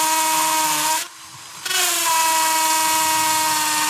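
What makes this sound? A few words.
cordless drill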